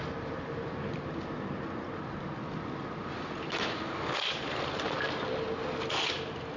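BMX bike landing and rolling on stone paving: three short, sharp clattering impacts, about three and a half seconds in, just under a second later, and again about six seconds in, over a steady faint hum.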